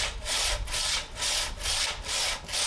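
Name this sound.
handsaw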